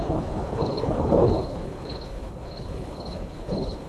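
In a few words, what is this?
outdoor ambience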